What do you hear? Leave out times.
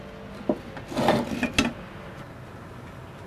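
Sharp hammer blows on metal, a hammer tapping a punch against the riveted handle of a Martindale No. 204 machete.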